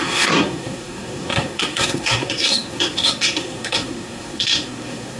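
A knock about half a second in, then scattered small clicks and taps of a test lead and fingers working against the terminals inside a Fender Champ tube amp chassis, over a faint steady low hum.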